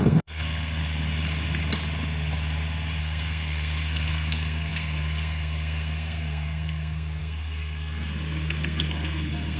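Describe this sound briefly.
A Hitachi mini excavator's diesel engine running steadily as the machine digs.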